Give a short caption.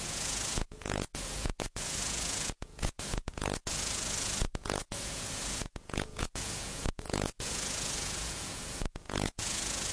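Blank analogue videotape playing back.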